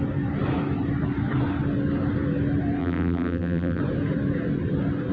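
A motor running steadily at a constant pitch, heard as a steady drone under a noisy hiss.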